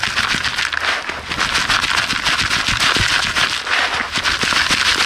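Dry river gravel shaken in a plastic quarter-inch classifier screen over a bucket: a dense, continuous rattle of stones knocking against the mesh and rim as sand and fine gravel sift through.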